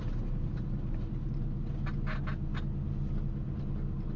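Mercedes-Benz Actros MP4 tractor unit's diesel engine droning steadily inside the cab while driving. A few short, sharp, higher-pitched sounds come quickly one after another about two seconds in.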